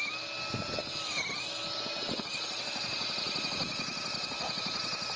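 HPT cordless mixer drill running with a paddle through a tub of wet mortar: a steady motor whine over the churning of the mix. The pitch sags briefly about a second in as the paddle takes load. The mortar is now fully wetted and mixing easily.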